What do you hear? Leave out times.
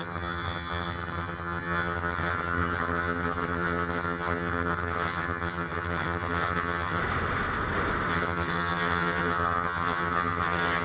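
Steady wind rush and road noise from a moving motorcycle in city traffic.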